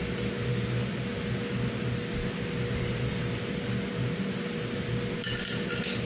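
Steel cylinder-head bolts clinking against each other and the cast-iron head as they are handled, a quick cluster of ringing clinks near the end, over a steady low background hum.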